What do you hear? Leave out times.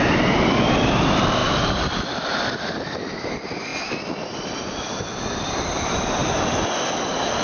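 Snow tube sliding down a groomed tubing lane: a long rushing whoosh of the tube on the snow and wind past the microphone, sweeping up and down in pitch.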